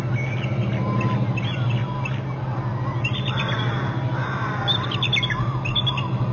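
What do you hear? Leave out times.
Bald eagle calling: several bursts of rapid, high chittering notes.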